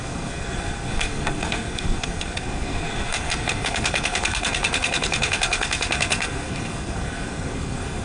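Planet Eclipse Geo 2.1 paintball marker firing: a handful of separate shots, then a fast, even string of about ten shots a second for some three seconds that stops abruptly.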